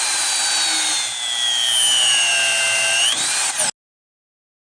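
Electric shear wrench running on a blind bolt, a high motor whine that slowly sinks in pitch as the bolt is tightened, then rises sharply and cuts off suddenly.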